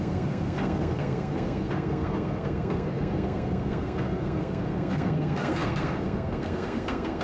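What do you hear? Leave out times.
1975 KONE inclined traction elevator car running along its incline: a steady rumble with occasional clicks and knocks.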